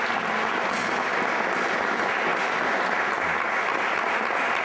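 Audience applause: many hands clapping in a dense, steady patter.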